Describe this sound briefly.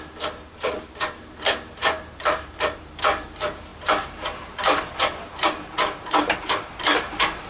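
Hydraulic engine crane's hand pump being worked to lift a hanging engine.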